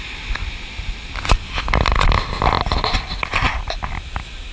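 Handling knocks and rustling on a hand-held camera, with a low wind rumble on the microphone; one sharp knock about one and a half seconds in.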